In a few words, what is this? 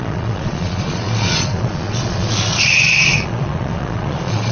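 vibraphone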